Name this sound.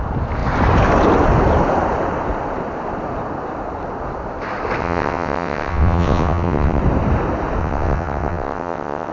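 wind and surf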